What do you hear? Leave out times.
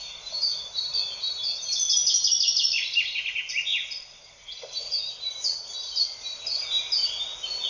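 Songbirds chirping, in repeated spells of rapid high trills that fall in pitch, over a soft steady hiss.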